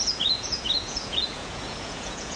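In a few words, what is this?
animal calls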